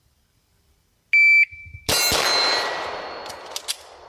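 A shot timer's start beep, then about a second later a single 9mm pistol shot from a Gen 3 Glock 17, with a steel target ringing and slowly fading after the hit. The beep is the loudest thing.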